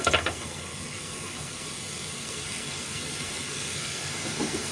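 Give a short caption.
Liquid bubbling and hissing in an aluminium pan on a gas burner, a steady hiss that grows slightly stronger.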